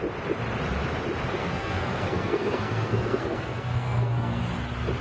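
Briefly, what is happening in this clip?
MTA New York City hybrid-electric city bus pulling away from the stop and driving past.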